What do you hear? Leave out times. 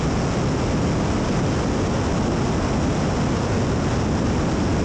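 75-ton-class kerosene and liquid-oxygen rocket engine firing on a static test stand: a steady, loud roar that holds the same level throughout.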